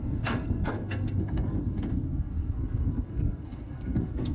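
Wind rumbling on the microphone over the sea, with several short splashes and knocks as a hooked albacore tuna is hauled up against the side of a small boat, the loudest about half a second in.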